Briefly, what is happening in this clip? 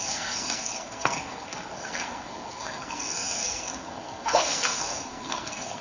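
A large hooked fish thrashing at the water's surface as it is played on the line, in three or four short bursts of splashing.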